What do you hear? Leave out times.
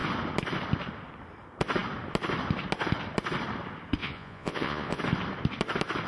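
Fireworks display.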